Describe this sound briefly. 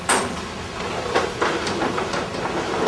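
Footsteps and rustling clothing as a person walks off.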